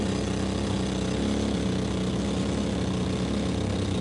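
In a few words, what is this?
machine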